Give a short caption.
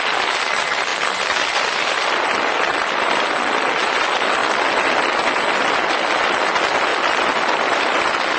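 Steady rushing noise of airflow and propeller on the onboard camera of a Ranger 2000 FPV model plane in flight.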